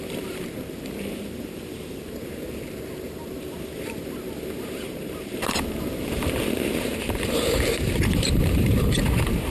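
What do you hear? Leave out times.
A climber moving over snowy rock.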